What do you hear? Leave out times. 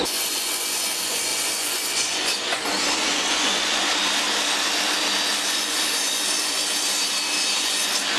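Sliding mitre saw (chop saw) running and cutting through pine boards, the blade sawing through the wood.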